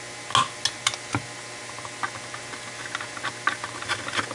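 Small clicks and taps of a small bladed screwdriver prying at the plastic locking clip of a flat ribbon-cable connector on a circuit board. There is one sharp click under half a second in, a few lighter clicks just after it, then faint scattered ticks.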